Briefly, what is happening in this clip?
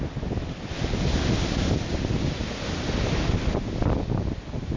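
Choppy sea surf.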